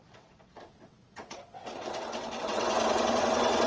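Bernina sewing machine starting up after a few light clicks, picking up speed and then running steadily as it stitches a seam line through quilting fabric.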